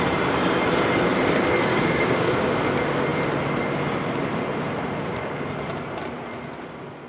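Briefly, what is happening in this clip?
Gauge 1 model train rolling past on its track.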